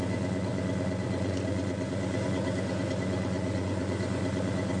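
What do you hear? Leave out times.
1970 Dodge D100 pickup's V8 engine idling steadily through its exhaust.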